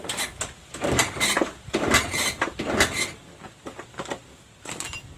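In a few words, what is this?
scooter kick-start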